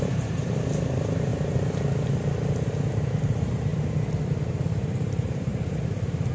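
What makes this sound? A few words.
vehicle engine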